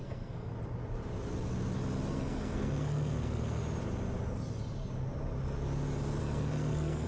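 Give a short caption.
Straight-piped Caterpillar 6NZ (3406E) inline-six diesel of a semi truck, loud from inside the cab, working through the gears as the truck drives, its pitch stepping up and down.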